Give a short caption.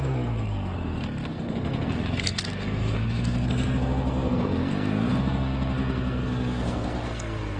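Dirt bike engine revved up and down over and over in short bursts of throttle as the bike is worked slowly through tight, brushy trail. Scattered knocks and clatter come in over the engine.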